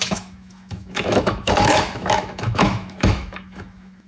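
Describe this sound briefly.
Nespresso capsule coffee machine being loaded: a string of clicks and knocks as the capsule goes in and the lever is closed.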